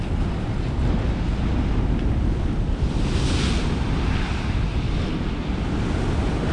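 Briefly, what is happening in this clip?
Heavy ocean surf breaking.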